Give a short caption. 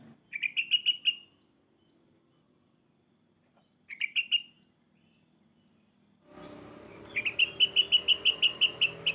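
Caged sooty-headed bulbul (kutilang) singing in about ten short bursts of rapid, high chattering notes with pauses between them.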